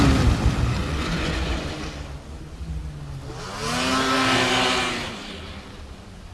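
Arctic Cat XF 6000 CrossTrek snowmobile's 600cc two-stroke twin engine running as the sled pulls away. It cuts in suddenly at its loudest and fades. About three and a half seconds in it revs up and back down in a second swell, then fades again into the distance.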